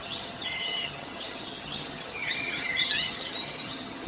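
Small birds chirping over a steady faint hiss, with scattered short calls and a louder, very high falling whistle near the end.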